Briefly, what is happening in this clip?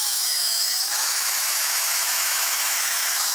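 Angle grinder with an abrasive cut-off disc cutting through a hardened steel screwdriver bit held in a vise.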